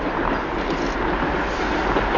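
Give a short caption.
Ol49 steam locomotive approaching with a passenger train.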